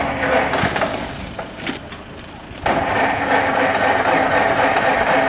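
A motor running with a dense, even mechanical whir. It starts suddenly, stops about one and a half seconds in, then starts again a second later and runs steadily.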